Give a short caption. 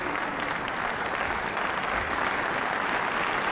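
Large concert-hall audience applauding.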